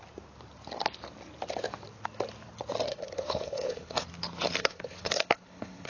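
A dog gnawing and crunching a chew bone, in irregular bites that start about a second in.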